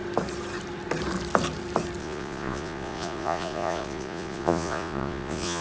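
Wooden spatula stirring a wet kidney bean curry in a nonstick wok. The sauce sizzles on the heat, and the spatula knocks sharply against the pan a few times.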